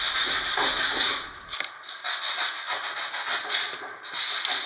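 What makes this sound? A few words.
rubbing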